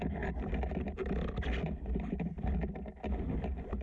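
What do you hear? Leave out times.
Muffled underwater noise picked up by a camera housing mounted on a speargun as the diver swims: a steady low rumble of water with irregular scrapes and knocks from the gear.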